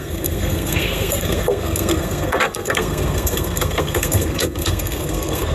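Steady low rumble of a fishing boat under way, engine and wind on the microphone, with scattered sharp clicks and knocks from handling rod, reel and gear on deck.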